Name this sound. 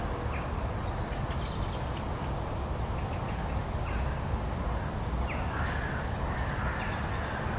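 crow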